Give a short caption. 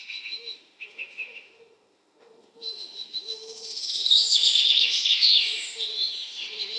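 Songbirds singing in the forest canopy, with phrases of repeated whistled notes and quick trills coming one after another.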